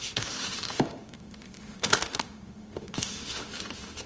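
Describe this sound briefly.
Plastic slow-cooker liner crinkling and rustling in short, irregular bursts as a hand handles the vegetable pieces inside it.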